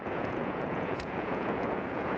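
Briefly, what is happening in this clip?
Wind buffeting the microphone of a bike-mounted camera on a road bicycle racing at speed: a dense steady rush broken by frequent sharp clicks and knocks.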